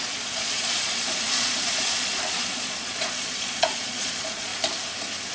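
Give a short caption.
Scallop frills sizzling in sauce in a non-stick frying pan, stirred with wooden chopsticks that tick and scrape against the pan now and then.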